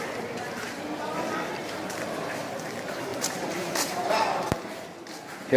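Indistinct, overlapping voices of people talking, a steady background murmur of conversation.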